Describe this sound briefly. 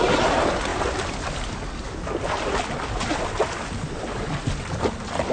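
African elephant breathing and blowing through its trunk at close range.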